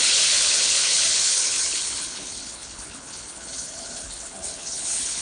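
Kitchen tap running into a sink. The water is loudest for the first two seconds or so, then runs more quietly.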